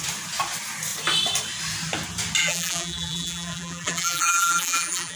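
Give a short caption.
Hot oil sizzling in a kadhai as the last fried dal vadas are lifted out with a metal spoon, the frying fading as the pan empties. Sharp metal clinks of the spoon against the pan and plate.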